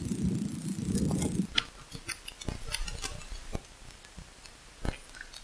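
Scattered single clicks of a computer mouse over a low hum, with a deep rumble lasting about a second around two and a half seconds in.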